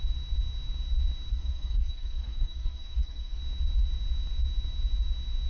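A low, rumbling, unevenly throbbing hum from a microphone and microbarograph recording of the 'Viernheim Hum', the low-pass-filtered pressure signal played as sound. Over it runs a steady high-pitched tone, with a fainter whine at 1 kHz from the microbarograph's 1 kHz sampling.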